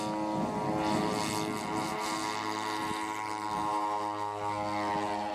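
Twin engines and propellers of a large radio-controlled Heinkel He 111 model running at high power on takeoff and climb-out, a loud steady drone whose pitch drops slightly about halfway through as the plane moves away.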